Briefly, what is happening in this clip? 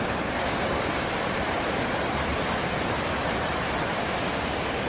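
Dancing fountain's many vertical water jets shooting up and splashing down into the basin.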